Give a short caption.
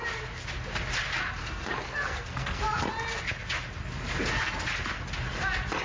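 A long tennis rally: racket strings striking the ball again and again at irregular intervals, with short voiced grunts on some shots.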